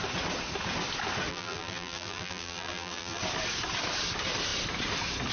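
1899 American Fire Engine Company steam pumper running, its vertical-boiler steam engine and pump working with a steady hiss of steam.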